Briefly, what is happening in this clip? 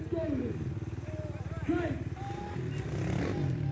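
Dirt bike engines running and being revved in repeated rising and falling bursts, with a bike moving off under throttle.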